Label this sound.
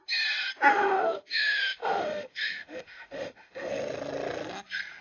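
dog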